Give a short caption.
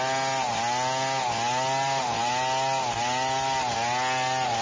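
Large two-stroke chainsaw at full throttle, ripping a wooden board lengthwise along the grain.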